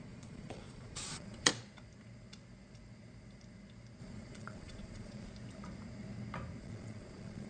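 Thick pumpkin soup being stirred with a wooden spoon in a stainless steel pot on a gas stove: soft squelching and light ticks over a low steady hum. A short hiss and then a sharp click come about a second in.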